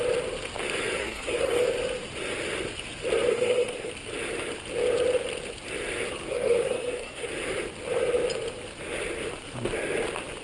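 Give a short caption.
Mountain bike rolling along a dirt singletrack.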